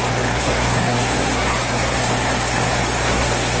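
Aquarium filtration equipment running: a steady low electric hum with an even hiss over it.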